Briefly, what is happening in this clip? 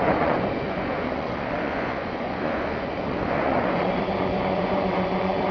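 Radio-controlled model airplane's motor and propeller buzzing, over wind rush on its onboard camera's microphone.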